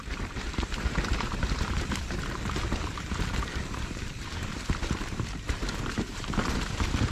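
Mountain bike riding down a rough, technical trail: a constant irregular clatter of tyres and bike over roots and rocks over a low rumble.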